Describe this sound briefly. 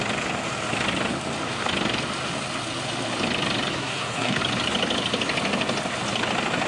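Large crane-fed industrial wood chipper running under load as logs are fed in: a steady engine drone with irregular knocks and rattling from the wood being chipped.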